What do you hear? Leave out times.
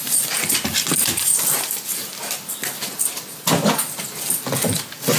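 Bearded collie making short whimpering sounds in bursts while playing with a toy, mixed with sharp clicks and rustling.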